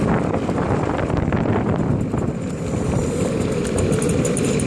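A classic 50 cc two-stroke moped engine running steadily as the moped is ridden along.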